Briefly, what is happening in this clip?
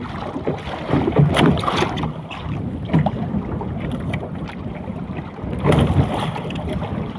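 Wind buffeting the microphone and sea water sloshing and slapping against the hull of a small outrigger fishing boat, with scattered knocks throughout.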